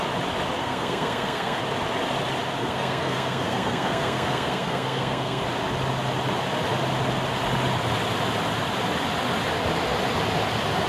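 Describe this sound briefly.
Steady rush of white water in fast tidal rapids.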